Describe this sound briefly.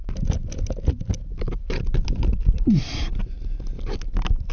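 Scraping, rustling and knocking of a caver crawling through a tight lava tube, with clothing, body and gear rubbing and bumping on rough lava rock. The sounds are close and irregular.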